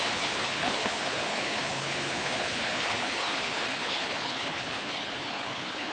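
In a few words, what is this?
noise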